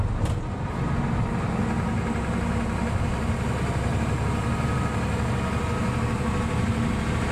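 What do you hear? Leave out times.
Cabin sound of a Hino RK diesel coach on the move: road and engine noise with scattered knocks and rattles.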